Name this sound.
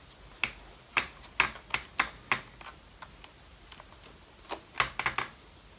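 handling noise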